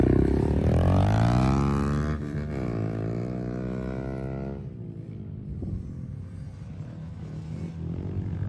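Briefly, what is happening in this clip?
Dirt bike engines revving hard, the pitch repeatedly climbing and dropping as the bikes accelerate and shift.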